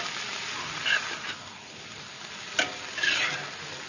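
Chopped greens sizzling in a hot wok while a metal ladle scrapes and turns them, with a sharp clink of the ladle against the wok at the start and another nearly three seconds in.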